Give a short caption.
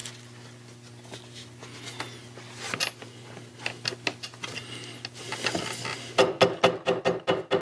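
Small hammer tapping a freshly glued leather tab down over a D-ring, setting the contact-cement bond: a few light, scattered taps.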